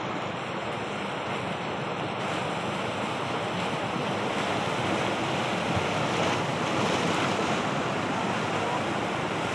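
Sea surf washing against shoreline boulders, a steady rushing noise that swells a little about halfway through, with wind buffeting the microphone.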